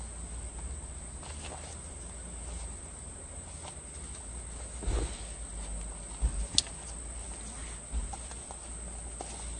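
Soft rustling and rubbing of a satin pointe shoe's fabric as a needle with elastic drawstring is worked through its casing, with a few light knocks from handling. A steady low rumble runs underneath.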